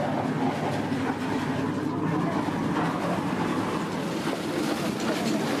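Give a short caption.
Passenger ferry's engine running, a steady low rumble.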